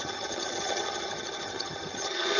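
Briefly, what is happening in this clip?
Metal lathe running while a large drill bit, about 1 inch, bores into a spinning bar of 1144 steel: a steady motor whine, with three long stretches of high-pitched cutting noise and fast chatter while the bit is fed into the steel.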